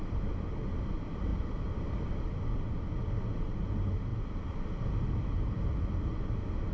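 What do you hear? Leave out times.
Steady road and tyre noise with engine hum inside a moving car's cabin at highway speed.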